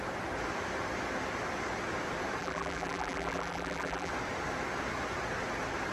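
Tunnel car wash dryer blowers running, a steady, even rush of air with no breaks.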